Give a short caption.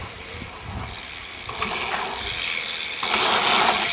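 BMX bike riding on dirt trails.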